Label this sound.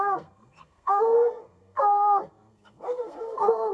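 dog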